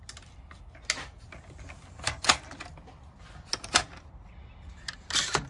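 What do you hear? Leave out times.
Irregular sharp clicks and knocks, about a dozen.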